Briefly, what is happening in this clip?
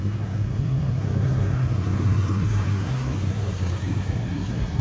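Steady low hum and background noise of a running motor engine.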